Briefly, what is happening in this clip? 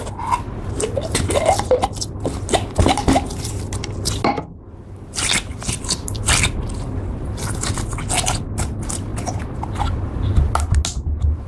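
Slime being poured and handled by hand.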